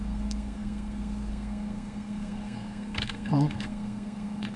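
A few separate sharp clicks of computer keys and a stylus tapping on a pen display, over a steady low electrical hum.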